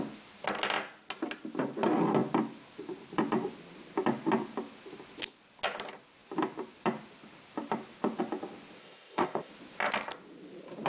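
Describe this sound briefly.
Magnetic construction-toy pieces, plastic-covered magnet rods and steel balls, being snapped apart and set down on a wooden table: irregular sharp clicks and clacks with handling noise between them.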